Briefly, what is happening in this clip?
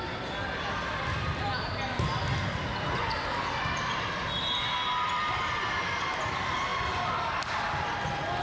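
Busy volleyball hall: volleyballs being hit and bouncing on the floor, against a steady babble of many overlapping voices from players and spectators across several courts.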